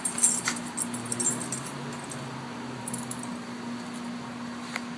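Small dog's harness tags jingling lightly in a few short bursts as she moves about, over a steady low hum.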